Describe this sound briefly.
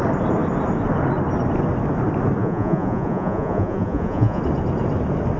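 Steady low rumble of a formation of military jets flying past at a distance, holding level with no clear rise or fall.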